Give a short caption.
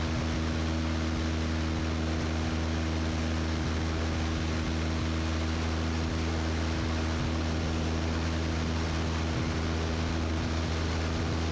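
Cessna 172's piston engine and propeller running steadily in cruise-like flight. There is an even low drone with an airflow rush over it, and the pitch and level do not change.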